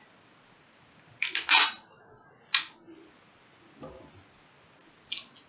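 Sticky tape being pulled and torn to cover the air holes in a plastic enclosure lid: a cluster of sharp crackling snaps about one and a half seconds in, the loudest part, then a few lighter clicks.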